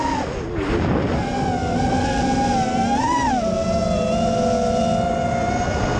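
FPV racing quadcopter's brushless motors and propellers whining, the pitch following the throttle: it drops about half a second in, swells and falls back around three seconds in, holds steady, then rises again near the end.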